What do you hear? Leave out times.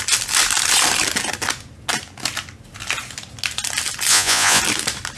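Foil wrappers of Panini Mosaic football card packs being torn open and trading cards being slid and sorted by hand.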